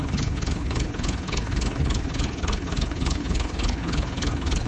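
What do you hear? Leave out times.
Old JCB backhoe's diesel engine idling steadily, running again after six and a half years parked.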